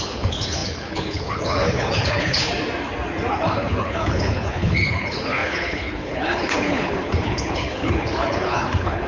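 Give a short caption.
Basketball game play in a large gym: a basketball bouncing on the hardwood court again and again, with spectators' voices talking around it, all echoing in the hall.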